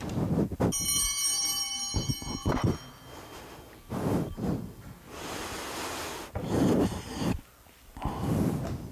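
Sacristy bell rung about half a second in, its several high bell tones ringing together for about two seconds before fading. It stands in for an organ's zimbelstern. Around it come soft thumps and breathing or handling noises; the loudest is a thump about two and a half seconds in.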